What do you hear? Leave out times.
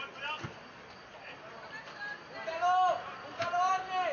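Men shouting calls across a football pitch during play: several short, loud shouts.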